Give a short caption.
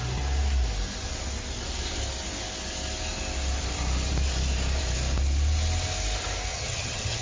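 Electric pressure washer running with a steady motor whine while its jet sprays water onto a truck.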